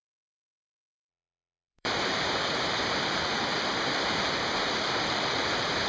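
Silence, then from about two seconds in, the steady rush of river water running over rocks in a shallow rapid.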